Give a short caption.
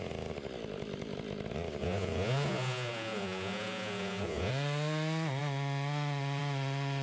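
Gas chainsaw running and cutting through a felled locust log, its engine pitch rising and dipping again and again as it is throttled and loaded in the wood.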